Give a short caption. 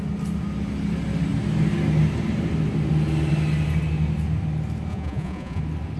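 Road traffic.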